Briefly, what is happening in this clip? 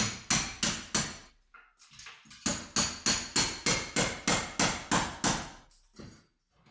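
Hand hammer driving a brick chisel into a chimney breast's cladding to break it up in sections.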